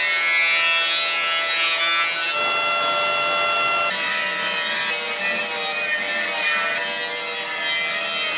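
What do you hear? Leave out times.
Woodworking machines running and cutting timber: a thickness planer whining steadily as a board feeds through, and later a table saw ripping a board. The sound changes abruptly several times.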